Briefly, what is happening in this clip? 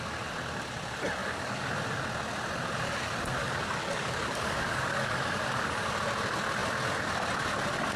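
Four-wheel-drive engines running at low speed on a rocky dirt track.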